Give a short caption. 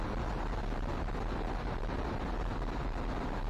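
Loud, steady wind rushing over the microphone of a hang glider in flight, an unbroken roar with no break or change.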